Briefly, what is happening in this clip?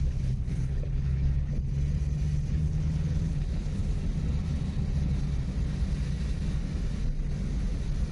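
Steady low rumble of a car driving on a wet road, heard from inside the cabin: engine and tyre noise.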